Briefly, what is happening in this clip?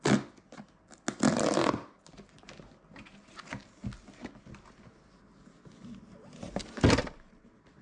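Cardboard box being opened on a table: its seal picked at and the box handled, giving scattered knocks and taps.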